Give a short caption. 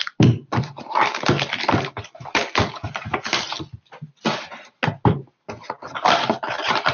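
Cardboard trading-card blaster box being torn open and its packs ripped and unwrapped, with cards handled: crinkling and tearing in bursts.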